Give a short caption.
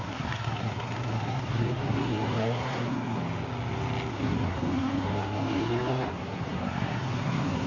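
Monster truck engines running and revving, rising and falling in pitch as the trucks drive.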